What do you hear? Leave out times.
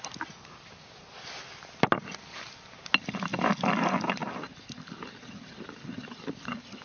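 Stone pestle working chili paste in a stone mortar.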